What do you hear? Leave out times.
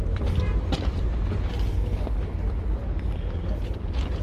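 Footsteps on gravel and frozen ground, heard as scattered light ticks over a low steady rumble.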